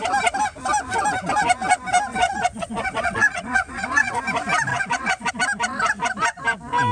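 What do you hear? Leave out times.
Canada geese honking and clucking.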